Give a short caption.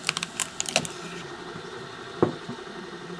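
Homemade screw-cone log splitter running: the belt drive and 3 kW electric motor hum steadily while the spinning threaded cone bores into logs.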